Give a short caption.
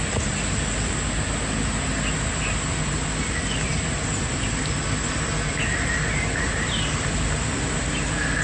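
Birds calling with scattered short chirps over a steady low background rumble.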